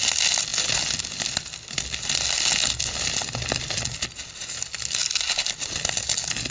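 Gym chalk blocks being squeezed and crushed in bare hands, crumbling into powder with a dense run of small crunches and crackles. A heavier crunch comes right at the start.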